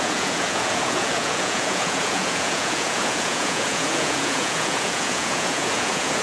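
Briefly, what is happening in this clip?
Steady rush and splash of a small mountain stream tumbling over rocks.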